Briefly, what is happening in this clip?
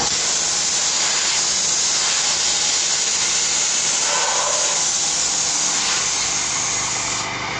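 CNC machining centre milling aluminium under flood coolant: steady machine running with several held tones under a hiss of coolant spray.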